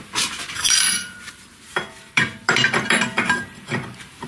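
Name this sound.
power drill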